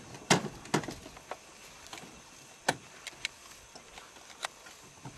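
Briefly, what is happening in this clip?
Scattered clicks and knocks from the pilot handling gear in a gyroplane's open seat before engine start.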